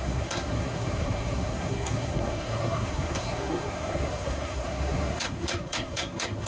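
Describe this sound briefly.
A metal spatula tapping and scraping on a flat griddle as patties and omelettes are turned.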